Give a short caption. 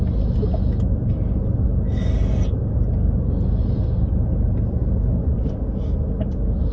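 A child sipping from a drink can.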